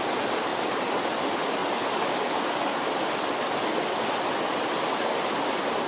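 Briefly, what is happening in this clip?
Fast-flowing mountain river rushing steadily, a loud even wash of water with no breaks.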